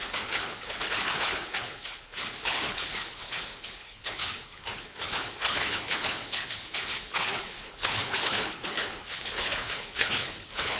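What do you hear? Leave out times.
Brown paper bags played as percussion by a quartet: dense, rhythmic crinkling, rustling and tapping of the paper in crisp strokes.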